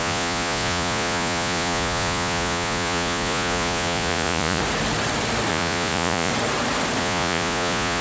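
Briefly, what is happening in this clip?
Rows of small fountain jets splashing steadily into a shallow pool: an even, unbroken wash of falling water.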